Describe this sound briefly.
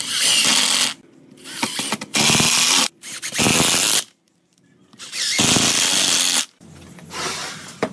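A quick run of hammer blows on wood.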